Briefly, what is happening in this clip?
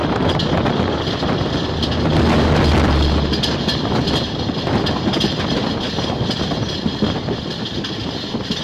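ALCO WDG3A diesel locomotive passing close by on the next track.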